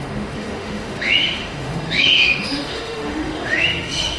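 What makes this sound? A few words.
cage bird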